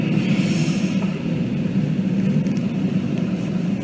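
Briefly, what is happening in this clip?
Recorded sea waves playing as a steady wash of surf sound.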